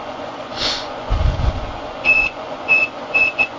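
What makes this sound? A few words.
multimeter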